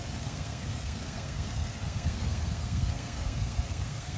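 Pond fountain aerator spraying water that falls back onto the pond surface: a steady rushing splash, with a low, uneven rumble underneath.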